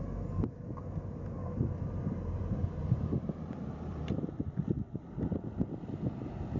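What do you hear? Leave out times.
Diesel engine of a Mitsubishi Canter light truck loaded high with oil palm fruit bunches, approaching and passing.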